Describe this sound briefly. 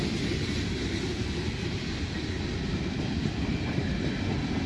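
Freight cars of a mixed freight train (boxcars, covered hoppers, tank cars) rolling past close by.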